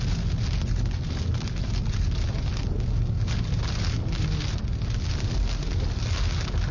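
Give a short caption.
Heavy rain drumming on a moving car's roof and windshield, over a steady low rumble of road and wind noise.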